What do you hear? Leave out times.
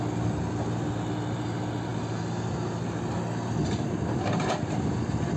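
JCB 3DX backhoe loader's diesel engine running steadily under load while the backhoe arm digs and lifts soil.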